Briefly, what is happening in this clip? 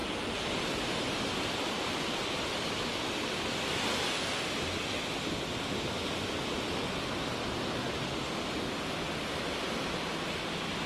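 Ocean surf breaking and washing up a sandy beach, a steady rush of water, with some wind on the microphone.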